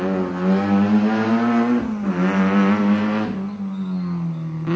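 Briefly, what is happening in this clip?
Rally car engine accelerating hard away from a hairpin, its pitch climbing and dropping back at each upshift, several times, growing fainter as the car pulls away.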